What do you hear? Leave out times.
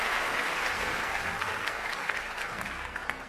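Large audience applauding.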